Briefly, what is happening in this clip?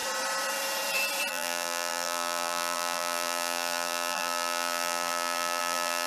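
Wood lathe spinning a sassafras pen blank with a steady whine while a turning tool cuts it down.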